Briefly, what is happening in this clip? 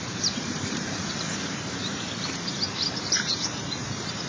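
Steady wind noise on the microphone, with short high bird chirps several times.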